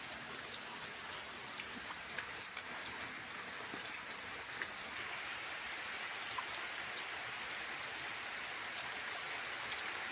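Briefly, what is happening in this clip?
Steady rain falling, with many scattered drops ticking close by.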